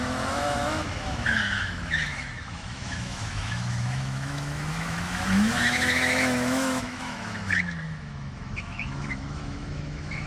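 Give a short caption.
BMW E30 being drifted: its engine revs climb and fall again and again as the car slides, with the tyres squealing in repeated bursts.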